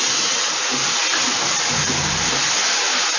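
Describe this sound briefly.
Roasted moong dal and sugar sizzling with a steady hiss as added milk cooks off in a hot pan, while a wooden spatula stirs the mixture.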